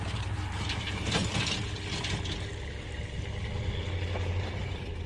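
An engine idling steadily in the background, with footsteps crunching on loose shoreline gravel.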